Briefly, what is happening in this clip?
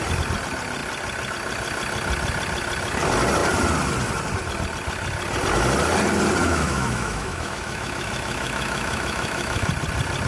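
2014 Ford Ranger's Duratorq TDCi turbo-diesel engine running steadily at idle.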